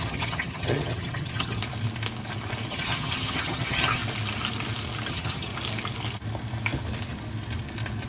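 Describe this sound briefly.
Tempura-battered green peppers deep-frying in oil in a frying pan: a steady sizzle full of small crackles and pops, over a steady low hum.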